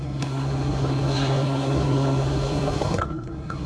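Forklift engine idling steadily, with a sharp knock about three seconds in and another near the end.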